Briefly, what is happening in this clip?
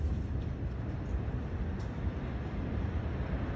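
Deep, steady rumble from the massive Beirut port explosion rolling on after the blast.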